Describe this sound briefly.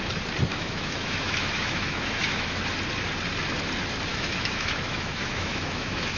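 Broken shards of thin lake ice jostled by waves against a shore pile of ice: a steady dense clinking with a few louder sharp clicks scattered through.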